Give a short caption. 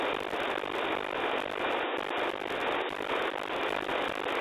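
NOAA 15 weather satellite's APT image signal, received on an RTL-SDR and FM-demodulated: a steady 2.4 kHz tone buried in hiss, with a regular ticking from the image-line sync pulses.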